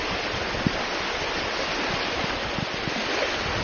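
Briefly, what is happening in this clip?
Small, calm waves lapping and breaking on a sandy lake shore: a steady wash of water with a few brief, louder splashes.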